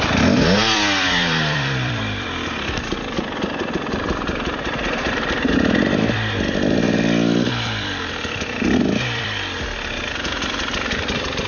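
KTM 300 XC's two-stroke single-cylinder engine running on the trail and revved in three blips. The first, about half a second in, rises sharply and falls away. A longer one is held for a couple of seconds past the middle, and a short one comes near the end. The engine settles back toward idle in between.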